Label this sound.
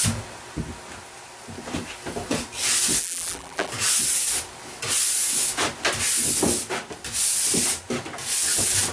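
wire brush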